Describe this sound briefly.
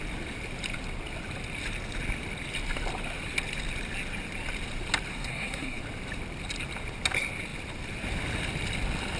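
Water lapping and splashing against a kayak's hull as it is paddled, with occasional sharper splashes from the paddle blade.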